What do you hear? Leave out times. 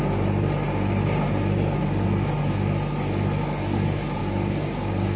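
Steady electric hum from the ice cream roll machine, with a regular throb.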